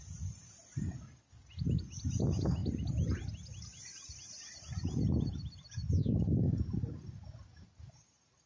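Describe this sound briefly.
Wind buffeting the microphone in irregular low rumbling gusts.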